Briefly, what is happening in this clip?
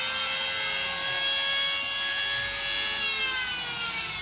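Handheld electric wood router running with a high whine, cutting a half-round profile into the edges of a wooden chair frame; its pitch sags again and again as the bit bites into the wood and recovers between cuts.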